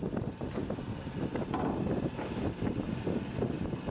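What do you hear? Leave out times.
Workboat's engine running steadily, with wind buffeting the microphone in irregular gusts.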